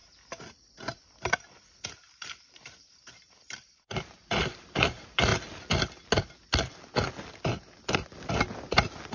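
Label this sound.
hoe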